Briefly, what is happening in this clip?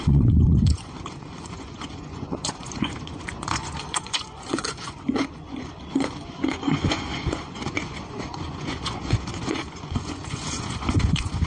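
Close-miked eating by hand: fingers squishing and mixing khichuri rice with chicken curry gravy, and wet chewing and smacking of mouthfuls of chicken, with many small clicks.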